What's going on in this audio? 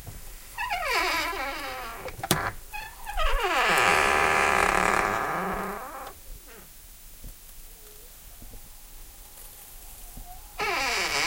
door open close
slightly squeaky door being opened and closed
click, close, closing, clunk, creak, door, doors, handle, open, opening, shut, slam, soft, squeaky, wood, wooden